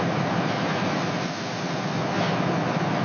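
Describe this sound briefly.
CNC thermal cutting torch cutting through steel plate: a steady, even hiss of the cutting jet, unbroken throughout.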